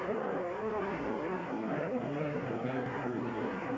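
A pack of ARCA stock cars' V8 engines racing at full throttle, several engine notes overlapping, with pitches sliding down as cars go past.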